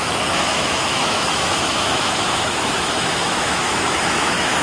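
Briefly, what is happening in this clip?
Waterfall, a steady rush of falling water with no break.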